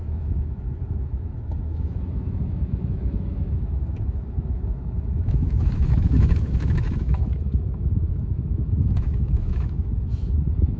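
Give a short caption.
Car cabin noise while driving: a steady low rumble of engine and tyres on the road.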